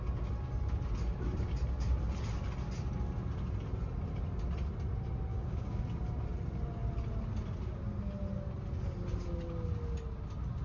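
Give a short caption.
Inside a moving city bus: a steady low rumble of the drivetrain and tyres, with a whine that rises and falls in pitch as the bus speeds up and slows.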